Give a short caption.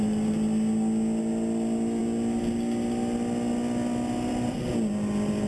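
Škoda Fabia rally car engine heard from inside the cabin, running hard at high revs: the pitch drops sharply at each gear change and climbs again.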